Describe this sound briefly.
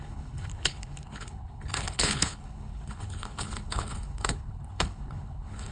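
Plastic cling film being peeled off a heart-shaped resin mold, crinkling and crackling in short, scattered bursts.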